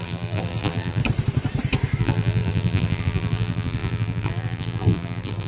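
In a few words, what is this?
diesel engine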